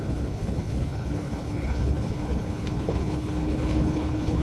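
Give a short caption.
Steady rumble of a moving electric passenger train heard from on board. A thin whine climbs slowly in pitch through most of it, typical of traction motors as the train picks up speed.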